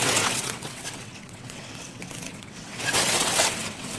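Plastic shopping bag and packaging crinkling as items are handled, in two short spells: one at the start and another about three seconds in, with quieter handling between.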